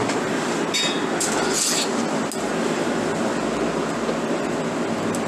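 Cabbage rolls being handled in an aluminium foil pan: a few sharp clinks and crinkles, the two loudest about a half and one and a half seconds in, over a steady background hiss.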